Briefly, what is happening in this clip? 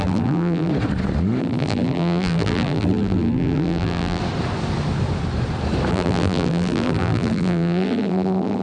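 Mitsubishi Lancer Evo 9 rally car's turbocharged four-cylinder engine at full throttle on a gravel stage. The pitch climbs and drops again and again with quick gear changes.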